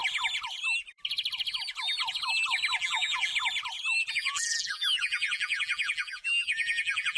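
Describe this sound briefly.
A looped birdsong recording of dense, rapid chirps and trills, with a high falling whistle.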